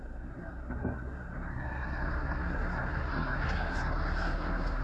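Turbodiesel SUV engine running at low speed as it drives across a grass field towing a trailer, getting louder as it comes close past. A single sharp knock sounds about a second in.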